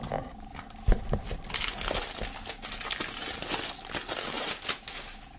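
Cellophane shrink-wrap being torn and peeled off a plastic CD jewel case, crackling and crinkling, with a single knock about a second in.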